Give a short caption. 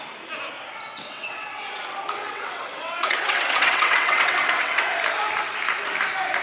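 Basketball game sound in a gym: a ball bouncing on the hardwood court over a steady mix of players' and spectators' voices shouting and calling out, echoing in the large hall.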